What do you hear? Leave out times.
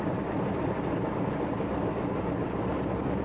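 The Ilyushin Il-14's Shvetsov ASh-82T fourteen-cylinder twin-row radial engine, cowlings removed, running on a ground run-up with the propeller turning.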